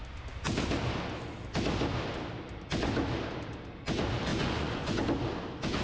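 AR-15-style rifle firing single shots, five in all, roughly one a second, each trailing off in a long echo off the indoor range's walls.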